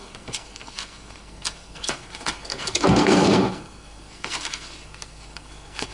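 Hand trowel digging and scraping potting soil in a plastic bucket: irregular scrapes and taps, with one longer, louder scrape about three seconds in.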